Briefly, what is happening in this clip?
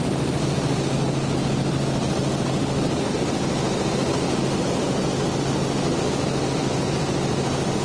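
Robinson R44 Clipper II helicopter in cruise flight, heard from inside the cabin: a loud, steady drone of its piston engine and rotors, with a constant low hum.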